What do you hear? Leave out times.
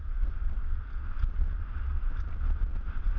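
Wind rumbling on a helmet-mounted camera's microphone while riding a mountain bike fast down a dirt forest trail, with frequent knocks and rattles from the bike over bumps.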